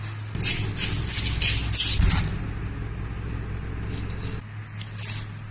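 A raw stingray being handled and cut on a plastic cutting board: a run of short scraping and handling noises with one sharp knock about two seconds in, a few fainter ones later, over a steady low hum.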